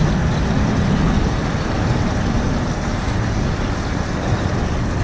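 Steady low rumbling wind noise buffeting the microphone on an open boat, with no engine note or voices.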